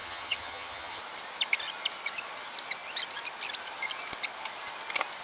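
Scattered, irregular light metallic clicks and taps of hand tools and engine parts as the camshaft sprockets are turned by hand to line up the timing marks.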